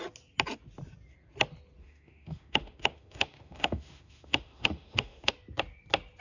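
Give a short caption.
Kitchen knife chopping button mushrooms on a bamboo cutting board.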